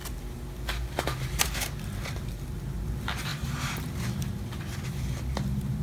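Pages of a paperback book being leafed through: soft paper rustles and scattered small clicks over a low, steady hum.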